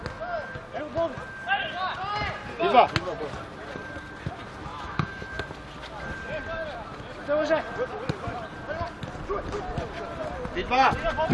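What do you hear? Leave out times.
Football being kicked on an artificial-turf pitch: a few sharp thuds.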